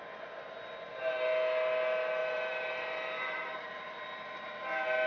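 Horn of an MTH Premier O scale Norfolk Southern SD50's Proto-Sound 3.0 sound system blowing twice, a long blast of about two and a half seconds and then a shorter one of about a second. Both blasts sound over the steady recorded running of the diesel engine.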